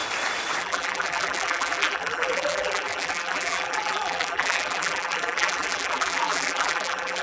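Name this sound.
applause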